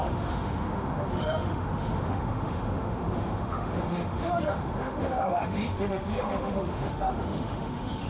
lisbon, campo dos martires - park cafe
park cafe ambience